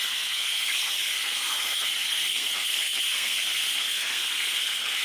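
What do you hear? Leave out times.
Propane tank fire jetting a tall column of burning gas, heard as a loud, steady rushing hiss, mixed with the spray of a fire hose stream playing on the tank.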